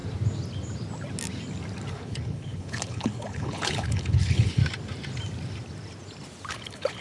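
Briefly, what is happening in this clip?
Wind rumbling on the microphone with a few scattered clicks and knocks.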